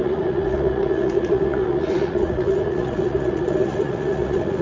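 Steady mechanical hum with a constant low tone, holding the same level throughout.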